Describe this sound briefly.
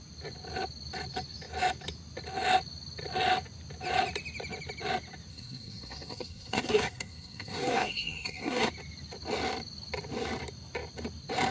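A round file rasping on the cutter teeth of a chainsaw chain during hand sharpening.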